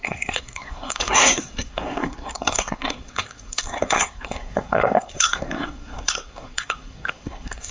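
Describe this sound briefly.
Close-miked chewing of soft, sticky rice balls: a steady run of wet, clicking mouth sounds.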